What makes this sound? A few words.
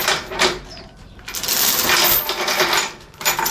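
chain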